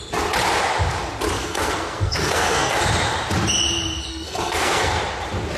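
Squash rally: the ball is struck and thuds off the court walls every second or so, each hit echoing in the hall, with players' footsteps thumping on the wooden floor and a brief shoe squeak about three seconds in.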